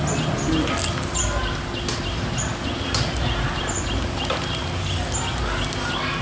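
Birds chirping: a short, high, falling call repeats about once a second over a faster, softer chirping. A few sharp clicks stand out about a second, three seconds and four and a half seconds in.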